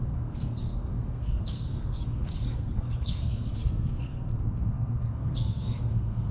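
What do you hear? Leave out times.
Small backyard birds chirping and calling over and over, some calls in quick little trills, over a steady low background rumble.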